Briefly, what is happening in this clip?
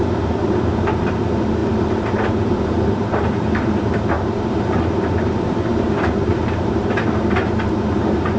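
Hoover Link X Care condenser tumble dryer running mid-cycle on a load of shirts: a steady motor, fan and turning-drum hum, with irregular light clicks and taps as the shirts tumble in the drum.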